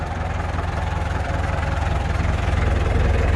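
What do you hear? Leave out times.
New Holland TS90 tractor's diesel engine running.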